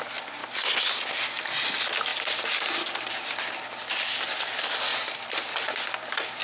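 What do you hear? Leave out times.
Folded paper instruction leaflet being pulled out of a cardboard box and unfolded by hand: paper rustling and crinkling.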